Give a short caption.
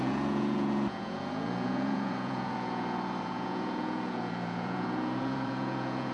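A Light Armored Vehicle's diesel engine running under load as it drives on the C-17's cargo ramp.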